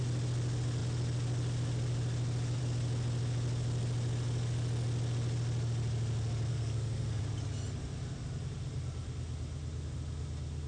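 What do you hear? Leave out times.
Single-engine floatplane's piston engine and propeller running steadily while taxiing on the water, heard loud from inside the cabin.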